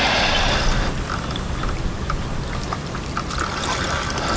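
Shallow water splashing and sloshing as a hooked wild carp is played in close to a muddy bank. The splash is loudest in the first second, then dies down to faint trickling with small clicks.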